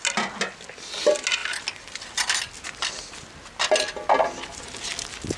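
Metal cookware and utensils clinking and clattering in a few short, irregular bursts, loudest about a second in and again about three and a half seconds in.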